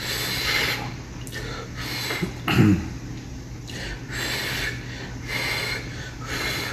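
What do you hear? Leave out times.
A man breathing heavily through his nose while eating noodle soup.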